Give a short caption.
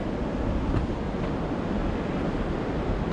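Wind buffeting the microphone: a loud, steady rush with a heavy low rumble that flickers.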